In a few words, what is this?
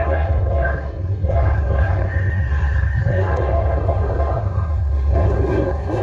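train horn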